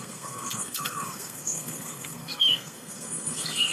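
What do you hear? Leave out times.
Outdoor ambience of insects trilling high and steady.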